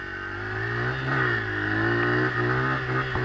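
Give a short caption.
Dirt bike engine running as it is ridden.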